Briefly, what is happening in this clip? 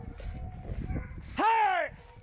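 A hunting hound baying repeatedly while running a wild boar.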